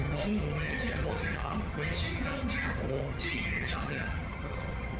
Zhongyang N. Rd., Beitou Dist. - Dental Clinic
Dental Clinic, TV sound, Physicians and the public dialogue, Binaural recordings, Sony Pcm d50+ Soundman OKM II